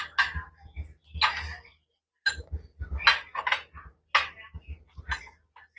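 Spoons and forks clicking and scraping against plates as food is handled at a table: a string of short, irregular clinks and knocks, picked up close by clip-on microphones.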